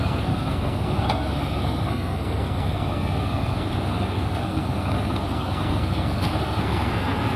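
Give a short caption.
A tractor engine runs steadily under load, driving a tractor-mounted mini thresher whose threshing drum and fan add a continuous mechanical rush.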